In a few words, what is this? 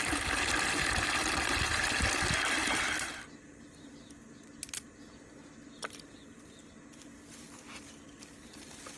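water pouring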